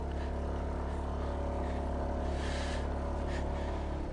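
Scooter's single-cylinder engine running steadily under load as it climbs a loose gravel track, with a low drone and road noise; the note drops away shortly before the end.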